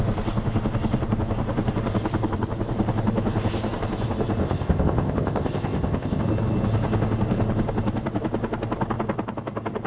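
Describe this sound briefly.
Firefighting helicopter flying low overhead, its rotor chop and engine drone steady and loud.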